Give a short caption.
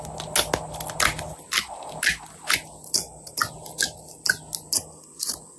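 Sharp clicks and crackles from glossy slime bars being popped out of a plastic ice-cube tray and handled in a toy sink.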